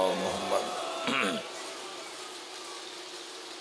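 An amplified male voice finishes a chanted phrase just after the start, a short vocal sound follows about a second in, and then a steady buzzing hum from the sound system fills the pause.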